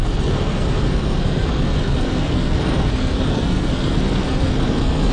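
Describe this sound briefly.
Škoda Rapid 1.2 TSI's small turbocharged four-cylinder petrol engine pulling hard through the gears, heard inside the cabin. Its pitch climbs steadily and drops back at each gear change, several times, over steady road and tyre rumble.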